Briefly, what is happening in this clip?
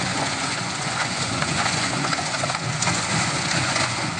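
Engine of a small portable drum concrete mixer running steadily while its drum turns.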